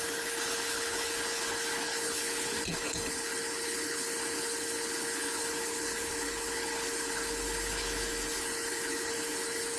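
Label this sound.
fan motor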